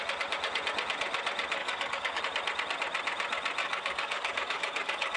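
Yamaha XJ900 Diversion's electric starter cranking its inline four-cylinder engine with the choke on, a fast, even chugging of about eight beats a second that never catches, stopping near the end. The engine won't start.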